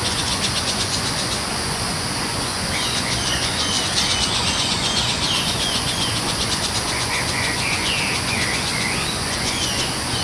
桃米里, Puli Township, Taiwan - Early morning
Early morning, Birds singing
Zoom H2n MS+XY